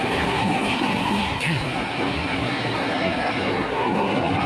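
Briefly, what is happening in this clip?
Street traffic: cars passing on the road, several swelling up and fading away over a steady background noise.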